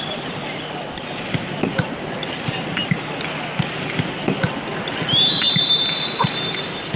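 A few sharp thuds of a volleyball, the loudest about two seconds and four and a half seconds in. Then a referee's whistle is blown and held for about two seconds.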